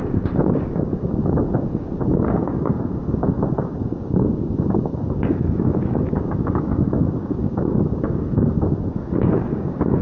geesow: salveymühlenweg - the city, the country & me: new year's eve fireworks
on a hill overlooking the lower oder valley, new year's eve fireworks from around the valley, church bells
the city, the country & me: january 1, 2014